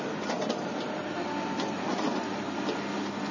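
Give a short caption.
Komatsu PC300-8 hydraulic excavator's six-cylinder diesel engine running steadily at working speed, with scattered short knocks and clanks from the tracks and bucket as it works the mud.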